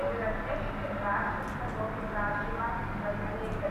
Lithuania, Vilnius, a school radio
some near school radio translation heard in abandoned building in forest
5 November, ~13:00